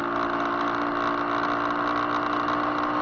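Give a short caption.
Motorcycle engine running steadily at road speed.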